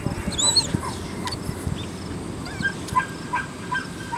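A puppy yipping and barking in short, high calls as a bitework helper agitates it, with a quick run of yips near the end. A single sharp crack sounds right at the start and is the loudest thing.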